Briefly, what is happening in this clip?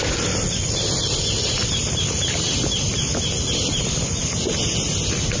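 Rural field ambience: a steady high-pitched insect buzz.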